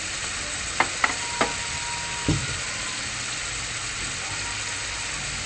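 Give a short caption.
Beef chunks in sauce sizzling in a frying pan on a gas stove, a steady hiss.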